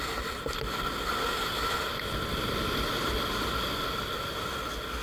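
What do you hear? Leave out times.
Snowboard sliding and scraping over snow, a continuous hiss.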